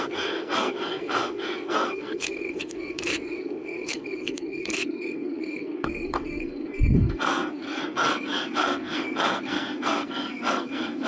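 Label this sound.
breathing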